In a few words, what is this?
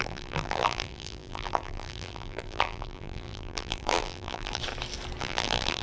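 plastic wrap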